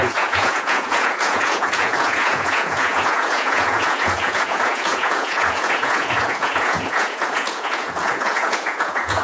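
Audience applauding: dense, steady clapping that dies away near the end.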